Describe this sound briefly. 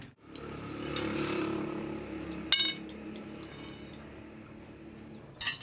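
Steel rods and scrap metal clinking in a blacksmith's forge.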